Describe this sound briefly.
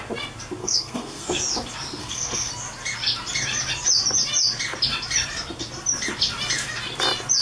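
Ferret and cat wrestling on a fleece blanket.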